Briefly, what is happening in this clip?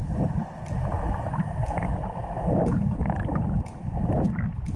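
Muffled churning and bubbling of water picked up by a camera held underwater while a swimmer moves, with scattered small clicks and knocks.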